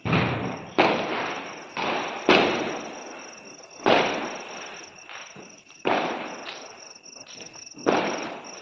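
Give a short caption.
Firecrackers going off one after another.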